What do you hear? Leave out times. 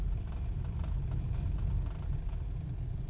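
Steady low rumble of a Subaru driving on a sandy dirt road, heard from inside the cabin: tyre and road noise. A few short knocks from bumps or stones come through along the way.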